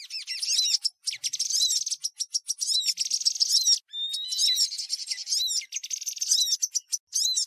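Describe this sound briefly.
Bird-lure recording of several small forest birds calling at once: dense, high chattering and quick repeated chirps of tepus babblers in agitated 'ribut' mode, mixed with sunbird and grey-headed canary-flycatcher calls.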